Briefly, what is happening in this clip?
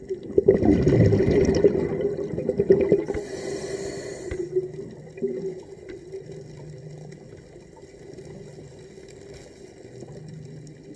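Underwater: a diver breathing through a regulator.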